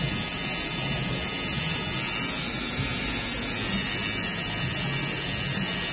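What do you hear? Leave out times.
Electric tattoo machine buzzing steadily as the needle works into the skin of a man's neck.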